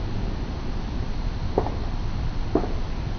The sounds of my neighborhood the night prior to Independence Day with a lot of people shooting off fireworks.